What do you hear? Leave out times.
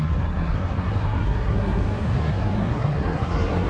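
Car driving along a city road: steady engine and tyre noise.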